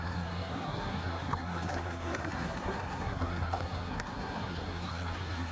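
Steady low drone of a passing inland cargo ship's diesel engine, mixed with the rush and lapping of river water.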